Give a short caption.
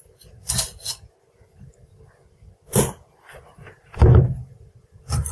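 Handling noise of a RAM stick being unlatched and pulled from a motherboard DIMM slot: a few separate plastic clicks and knocks.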